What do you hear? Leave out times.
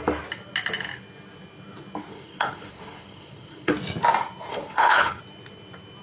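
A spoon stirring thick Schezwan sauce in a pan, knocking and scraping against the pan in scattered clicks.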